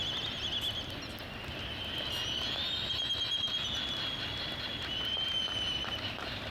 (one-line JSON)
{"title": "United States Minor Outlying Islands - laysan albatross soundscape ...", "date": "1997-12-19 05:00:00", "description": "Charlie Barracks ... Sand Island ... Midway Atoll ... dark and drizzling ... mic is 3m from male on nest ... the birds whinny ... sky moo ... groan ... clapper their bills ... sounds from white terns and black-footed albatross ... bonin petrels ... Sony ECM 959 one point stereo mic to Sony minidisk ...", "latitude": "28.22", "longitude": "-177.38", "altitude": "14", "timezone": "Pacific/Midway"}